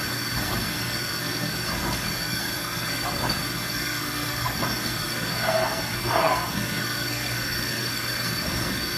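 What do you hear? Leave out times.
1998 Haas HS-1RP CNC horizontal mill running.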